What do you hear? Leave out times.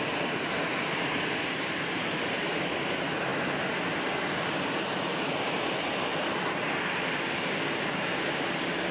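Jet aircraft engines running, a steady rush of noise that holds level throughout with no build-up or fade.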